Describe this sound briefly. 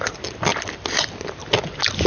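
Close-up chewing and crunching of fried fish head curry with rice eaten by hand, with many irregular sharp clicks and crunches.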